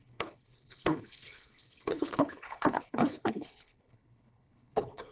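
Water poured from a plastic bottle splashing and dripping onto snake plant leaves and soil, in uneven spurts with sharp clicks and crackles, stopping about three and a half seconds in. Two more short knocks come near the end.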